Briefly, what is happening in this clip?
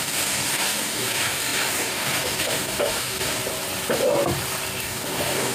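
Wooden spatula stirring and scraping thick carrot halwa (grated carrot, sugar, ghee and milk powder) around a nonstick frying pan, with a faint steady sizzle of the mixture frying in ghee, in short irregular strokes.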